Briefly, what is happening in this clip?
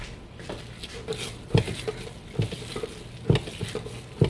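Hands kneading a soft seitan dough on a wooden cutting board.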